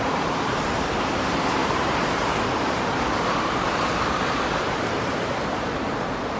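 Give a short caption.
Steady city road traffic noise, swelling and easing as vehicles pass on the road below.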